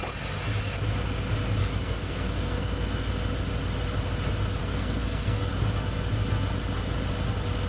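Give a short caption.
Saab 9-3's engine idling steadily, just started on a portable jump-starter pack after sitting unused through the winter.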